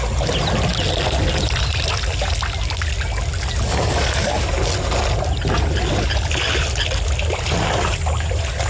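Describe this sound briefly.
Water splashing and trickling as African elephants drink and wade in a waterhole, their trunks drawing up and pouring out water in short irregular splashes. A low steady rumble runs underneath.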